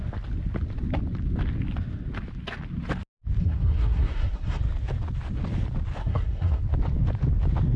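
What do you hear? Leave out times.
A runner's footsteps on moorland grass, with wind rumbling on the body-worn microphone throughout.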